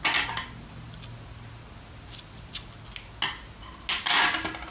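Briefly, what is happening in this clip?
Scissors snipping off yarn ends: several short cuts.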